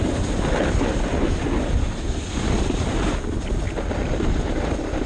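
Wind rushing over the camera microphone and skis sliding over groomed snow while skiing downhill. It is a steady, rumbling rush that comes up suddenly at the start as the skier sets off.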